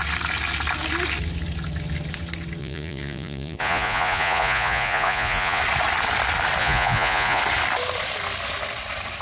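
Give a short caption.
A whole rack of marinated beef ribs sizzling as it deep-fries in hot oil in a large aluminium pot, a dense steady hiss that starts as the rack goes in. The hiss jumps up and down in level a few times.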